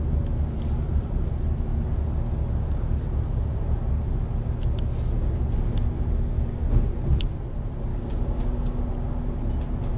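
Interior of an Alexander Dennis Enviro500 MMC double-decker bus cruising: a steady low engine and road rumble, with a few light clicks and rattles from the bodywork about four and a half to seven and a half seconds in.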